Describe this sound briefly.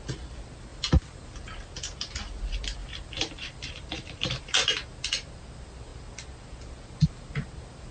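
Plastic foaming hand soap pump bottle being handled, pumped and its pump head unscrewed: scattered sharp plastic clicks and taps.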